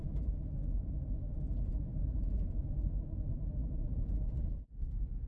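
Pickup truck driving, heard from inside the cab as a steady low rumble of engine and road noise. The sound cuts out for an instant about five seconds in.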